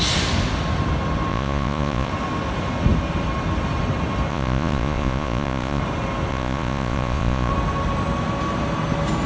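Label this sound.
train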